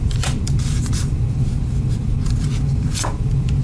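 A deck of oracle cards shuffled by hand, with a few separate sharp card snaps and slaps, over a steady low hum.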